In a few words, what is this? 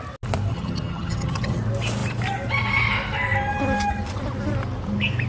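rooster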